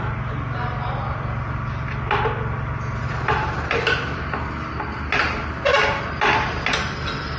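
Light metallic clicks and taps, about eight in a loose irregular series, as a hex key works on a printer's metal mounting bracket. A steady low hum runs underneath.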